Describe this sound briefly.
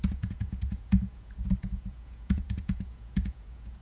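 Computer keyboard keys tapped in a few quick clusters of clicks, a run of keystrokes that removes a stretch of code.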